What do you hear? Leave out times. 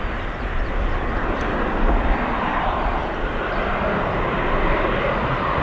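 Boeing 737-800 airliner's CFM56-7B jet engines running as the aircraft rolls along the runway and taxis past.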